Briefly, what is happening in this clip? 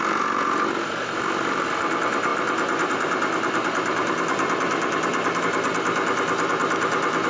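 Carbide-tipped boring bar on a milling machine spindle running in reverse, its tip knocking against the block's corner on every turn as it sweeps a radius: a steady, rapid cutting chatter.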